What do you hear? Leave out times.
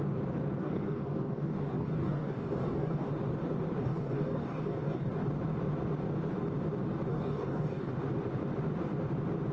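Steady road and engine noise of a car cruising at highway speed, heard from inside the cabin: a constant low rumble of tyres and engine.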